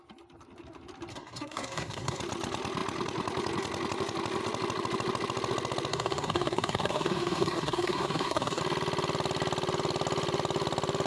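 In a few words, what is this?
diesel engine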